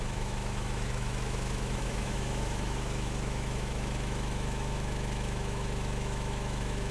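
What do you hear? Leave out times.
EGN EG360 stand-on tracked mini skid steer's engine running steadily as the machine creeps down the trailer ramps.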